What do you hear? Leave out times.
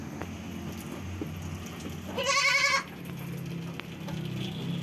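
Etawa-cross goat bleating repeatedly.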